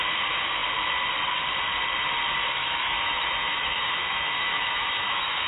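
Blade mQx micro quadcopter's small electric motors and propellers whirring steadily in flight: an even high hiss with a faint steady whine.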